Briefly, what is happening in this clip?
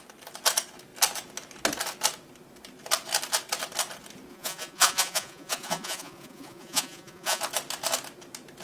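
FII 3x3 speedcube, lubricated with shock oil, clicking rapidly in dense runs as its layers are turned fast one-handed during a timed solve.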